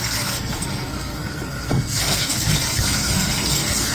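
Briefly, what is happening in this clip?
Water poured from a plastic cup over a dog's coat in a bathtub to rinse out the soap, a steady splashing gush.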